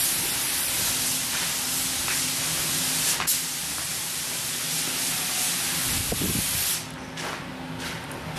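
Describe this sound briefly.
Compressed-air paint spray gun spraying automotive paint on a car body.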